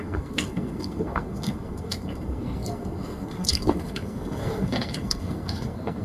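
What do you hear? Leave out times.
Close-miked eating sounds: soft chewing and wet lip and finger smacks as two people eat roast pork belly and rice with their hands, in scattered, irregular small clicks.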